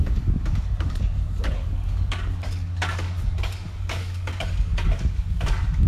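Construction-site noise: irregular sharp clicks and clinks, about one or two a second, over a steady low hum.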